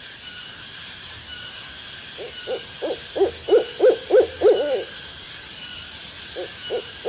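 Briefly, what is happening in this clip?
Owl calls: a short wavering hoot.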